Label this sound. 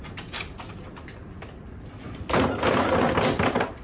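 bamboo tray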